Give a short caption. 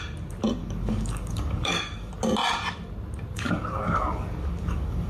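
Spoon and fork clinking and scraping on a metal sizzling plate, in irregular sharp clinks, with chewing of the chicken sisig between them.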